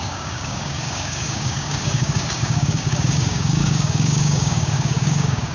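A motor vehicle's engine running with a low rumble, growing louder from about halfway through.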